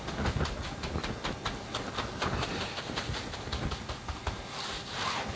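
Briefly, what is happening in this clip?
Plastic bag rubbed and pressed over wet wool fibres under mosquito netting during wet felting.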